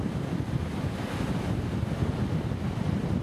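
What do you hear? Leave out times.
Rough, stormy sea surf breaking and washing up a sandy beach in a steady rush, with strong wind buffeting the microphone.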